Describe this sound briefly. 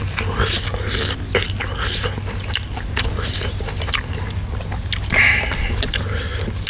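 Chewing and mouth noises of a man eating beef larb with raw vegetables, many small wet clicks and crunches.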